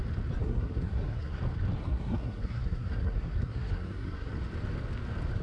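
Wind buffeting the microphone: a steady low rumble with no clear tones.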